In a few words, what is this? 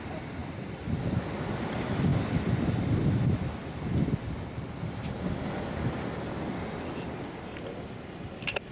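wind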